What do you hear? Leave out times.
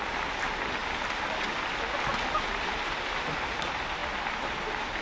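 Steady, even crowd noise from a badminton arena during a rally, with a few faint sharp strikes of racket on shuttlecock.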